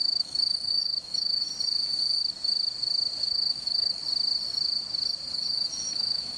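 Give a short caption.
Japanese bell crickets (suzumushi) singing: a steady, high, ringing trill that pulses finely and carries on without a break.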